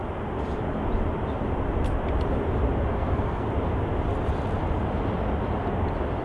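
Panavia Tornado jets' twin RB199 turbofan engines running at high power on the runway, with their exhaust blasting up smoke and dust. A steady, dense jet noise, heaviest in the deep low end.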